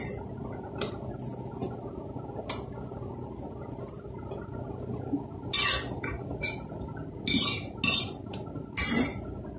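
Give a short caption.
Metal fork clinking and scraping against a ceramic plate while twirling spaghetti, in short, irregular clinks.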